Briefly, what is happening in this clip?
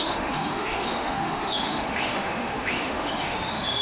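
A small songbird singing.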